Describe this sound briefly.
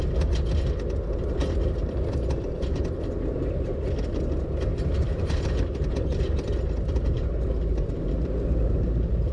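Off-road vehicle driving on a gravel desert trail, heard from inside the cab through the windshield: a steady engine and tyre rumble with frequent small clicks and knocks.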